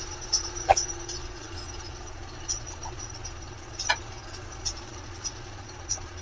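Workshop background: a steady low hum with scattered faint high ticks, plus a sharper click about a second in and another about four seconds in.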